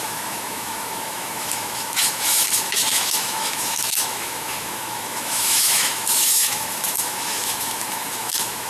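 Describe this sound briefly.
Washi tape being swatched onto a paper notebook page: scattered sharp clicks and short paper rustles as the tape is handled, pressed down and the page is turned, over a faint steady hum.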